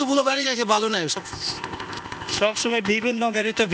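Men talking, with a tractor engine running underneath the voices.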